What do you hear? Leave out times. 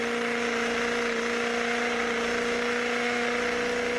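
Electric motor and gears of a Tamiya radio-controlled buggy whining at one steady pitch as the car runs at constant speed, over a hiss of its tyres on asphalt.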